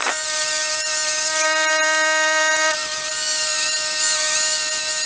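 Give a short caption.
Angle grinder with a wire cup brush running at a steady whine, its wires scratching over the twisted steel hook clamped in a vise to clean the forged surface.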